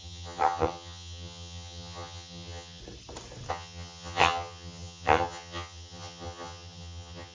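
Rubber-jacketed extension cord rubbing and slapping against an arm and shirt as it is wound into a coil around the forearm and elbow: a few short rustles, the loudest about four and a half seconds in.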